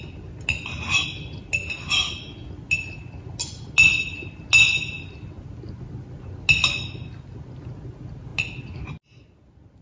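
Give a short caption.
Metal fork and knife clinking against a bowl of noodles.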